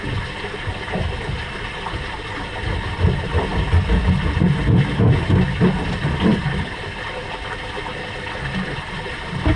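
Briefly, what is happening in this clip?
Sounds on a small fishing boat at rest: a steady mechanical hum and water against the hull, with irregular knocks and thumps from gear being handled on deck.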